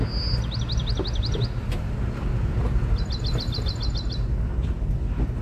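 Songbird singing outdoors: a short high whistle and a quick run of zigzag notes about half a second in, then a fast even trill of about ten notes a couple of seconds later, over a steady low background noise.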